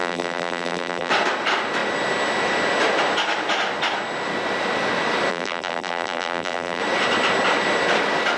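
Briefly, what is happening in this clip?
Train running past on the rails: a steady loud rush of wheels on track with a steady high whine over it, and several spells of rapid clicking from the wheels.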